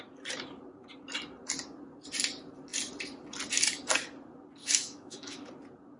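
Snow crab leg shells cracking and snapping as they are broken apart by hand: a string of sharp, irregular cracks and crackles, the loudest about three and a half and four and a half seconds in.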